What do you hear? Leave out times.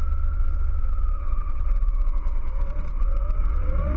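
Kawasaki ZX-14R's 1441 cc inline-four running steadily at a standstill.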